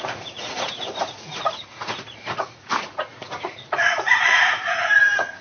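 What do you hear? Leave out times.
Chickens clucking.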